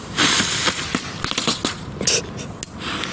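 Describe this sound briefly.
A jet-flame torch lighter hissing as it lights small handheld novelty fireworks.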